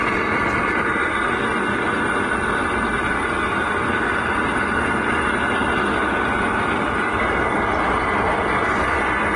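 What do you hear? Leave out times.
Gas grill burner running steadily, a constant hiss under a sausage cooking on the grate.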